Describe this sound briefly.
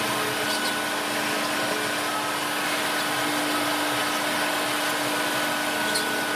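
Steady drone of workshop suction equipment running, with one low hum held throughout.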